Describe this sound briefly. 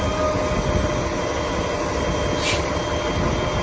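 Interior of a New Flyer XDE60 hybrid diesel-electric articulated bus under way: steady drive whine over low road rumble, with a few brief sharp clicks and rattles.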